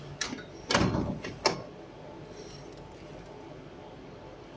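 Plastic clicks and a brief scrape from a Nespresso capsule machine's lever and capsule slot being worked by hand, about a second in, as a refilled, foil-covered capsule is fitted that doesn't want to go in.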